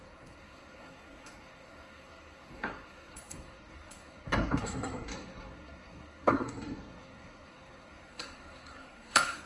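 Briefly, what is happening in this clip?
Metal knocks and clinks from a bench vise and pipe-coupling doming press as the vise is worked and the steel parts are handled.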